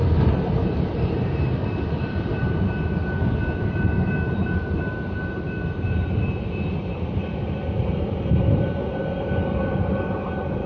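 Rumble of a Union Pacific autorack freight train's cars rolling away down the track, with a thin steady high whine running through it.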